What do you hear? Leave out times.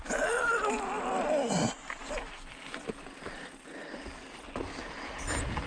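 Bicycle with knobby tyres ridden over a loose gravel desert track: tyre crunch and frame rattle over stones.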